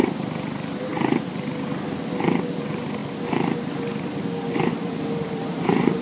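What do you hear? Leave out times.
Ginger-and-white domestic cat purring softly.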